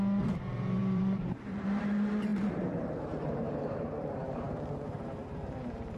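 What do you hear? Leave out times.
Rally car's engine driven hard while drifting.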